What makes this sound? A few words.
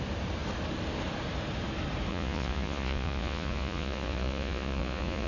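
SUV engine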